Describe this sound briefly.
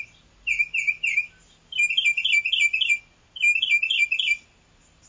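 Small songbird chirping in quick runs of short high notes, bout after bout with brief pauses between.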